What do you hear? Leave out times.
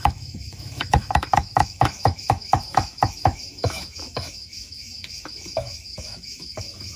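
Cleaver chopping on a thick round wooden chopping block.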